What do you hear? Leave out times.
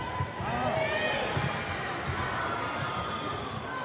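Indoor volleyball play in a large, echoing sports hall: balls being struck and bouncing.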